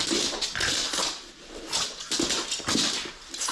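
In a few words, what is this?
dog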